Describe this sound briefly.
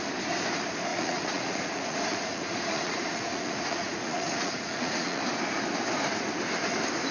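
Freight train diesel locomotive air horn sounding three blasts.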